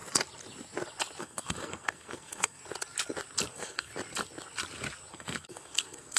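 Close-up chewing of a mouthful of rice and raw cucumber: many small, irregular crisp clicks and wet mouth smacks.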